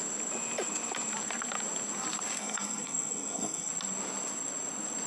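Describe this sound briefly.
Insects droning steadily at a high pitch.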